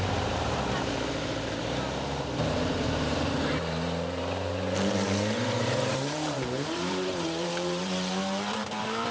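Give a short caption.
Off-road 4WD truck engines revving again and again, the pitch climbing and dropping with each burst of throttle as they work through mud, in short clips cut together.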